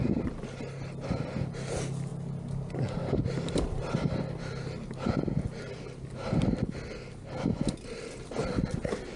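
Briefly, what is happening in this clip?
A mountain biker breathing hard during a trail descent.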